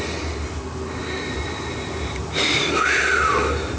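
A person breathing close to the microphone, with a short, louder breath about three seconds in, over a low steady hum.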